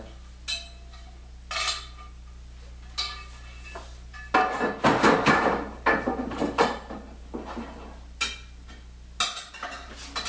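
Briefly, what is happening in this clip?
Aluminium extrusion and metal fittings clinking and knocking while a set screw is loosened and the extrusion is worked into the table's slot.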